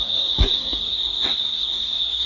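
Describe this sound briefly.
Insects trilling: one steady, unbroken high-pitched drone, with a few dull knocks.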